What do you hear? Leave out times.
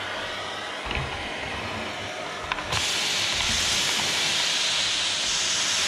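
Canister vacuum cleaner running, a steady high suction hiss over a low motor hum as the floor nozzle is pushed across a hardwood floor.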